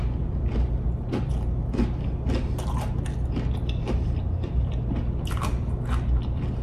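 A person chewing a mouthful of wheat cracker topped with liver pâté and applesauce, close to the microphone: a run of soft, irregular crunches and bites.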